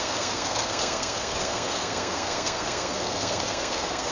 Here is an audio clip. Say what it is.
Medium Rain Ambience Tin Roof Top edlarez vsnr
Medium Rain Ambience hitting a Tin Roof top edlarez vsnr
rain, medium, ambience, soft, raining